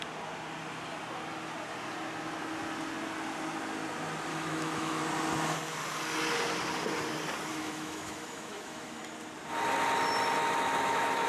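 Ambulance van's engine running as it drives slowly past. About nine and a half seconds in, this gives way abruptly to a much louder, steadily idling fire engine carrying a high steady whine.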